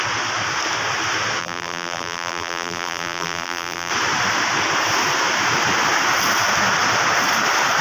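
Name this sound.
ambience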